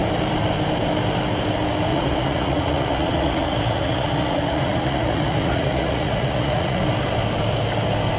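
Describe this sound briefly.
Boeing 747-400 freighter's four turbofan engines running at taxi power as the jet rolls slowly along: a steady rumble with a high, even whine over it.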